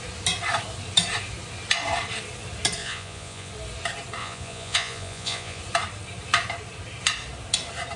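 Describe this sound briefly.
A metal spoon stirs chopped sausage and chicken in a cast-iron Dutch oven.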